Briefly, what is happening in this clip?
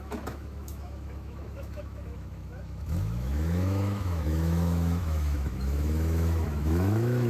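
An off-road vehicle's engine revving hard in repeated surges, rising and falling, as it claws up a steep muddy slope.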